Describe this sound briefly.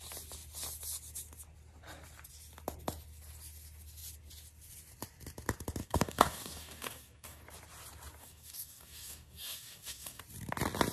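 Hands squeezing and crumbling dyed baking soda, pressed baking-soda star shapes and loose powder, in a stream of soft crunches and crackles.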